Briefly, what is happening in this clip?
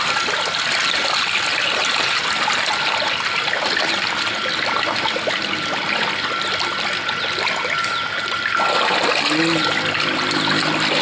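Water splashing and trickling as a dense crowd of fish thrashes at the surface, with a few sharper, louder splashes here and there.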